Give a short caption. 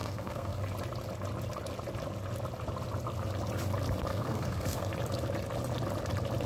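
Chicken curry simmering in a pot on a gas stove: a steady bubbling and hiss with a low hum underneath and a few faint clicks.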